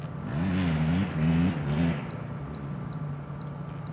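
Kawasaki Prairie 360 ATV's single-cylinder four-stroke engine revved in a few short blips from about half a second to two seconds in, then settling back to a steady idle.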